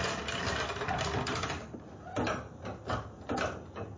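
Hydraulic floor jack being pumped to lift a car, a dense mechanical clatter at first, then separate clunking handle strokes about twice a second.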